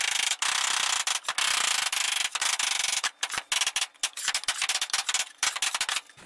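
Wooden hive box joints being tapped and worked together with a dead blow hammer: a continuous harsh, scratchy rubbing noise with many sharp clicks, stopping abruptly about six seconds in.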